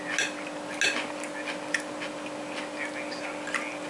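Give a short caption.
Metal fork and spoon clinking and scraping against a ceramic plate of rice.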